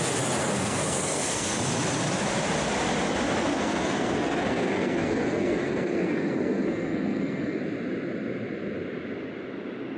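Boeing 737-800's twin CFM56-7B turbofan engines as the jet passes low overhead on final approach. A whine falls in pitch at the start, then a loud rushing rumble peaks about halfway through and fades as the aircraft moves away.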